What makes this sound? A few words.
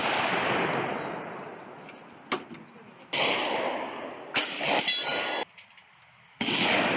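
pistol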